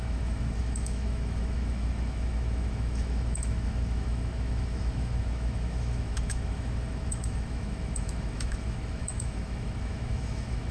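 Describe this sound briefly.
Computer mouse clicking about a dozen times at irregular intervals, placing anchor points with Photoshop's magnetic lasso tool, over a steady low hum.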